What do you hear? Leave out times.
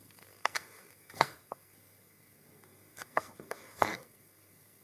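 Handling noise.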